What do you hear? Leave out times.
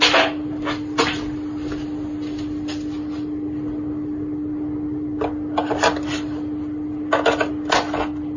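Sharp plastic clicks and knocks as AAA batteries are fitted into a Texas Instruments Voyage 200 calculator's battery compartment and the calculator and its cover are handled on a wooden board.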